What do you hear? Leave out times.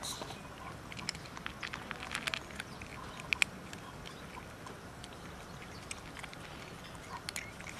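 Two cats crunching dry kibble from plastic food containers: a quiet run of sharp, irregular crunches and clicks.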